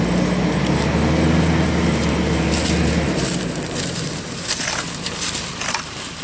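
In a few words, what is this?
vehicle engine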